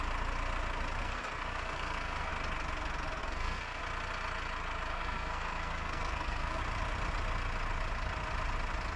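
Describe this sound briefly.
Valtra N123 tractor's diesel engine running steadily at low speed as the tractor crawls through deep, hard-packed snow.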